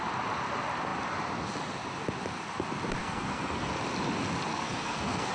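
Steady rushing noise of wind and rain, with traffic passing on a wet highway. A few sharp knocks come about halfway through.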